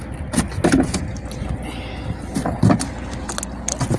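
Scattered light clicks and knocks of fishing tackle being handled in a small wooden boat while a hook is baited and readied for the drop.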